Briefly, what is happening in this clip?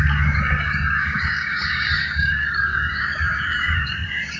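Trackside outdoor ambience: a steady high trilling chorus of small animals.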